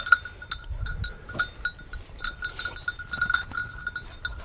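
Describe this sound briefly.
Small bell on a springer spaniel's collar tinkling in irregular jingles as the dog moves about.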